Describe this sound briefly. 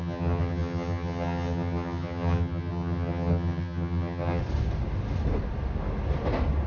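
Cabin sound of a JR 211 series electric train running along the line: a steady low rumble of wheels on rail with a faint steady hum, and repeated clicks as the wheels pass over rail joints.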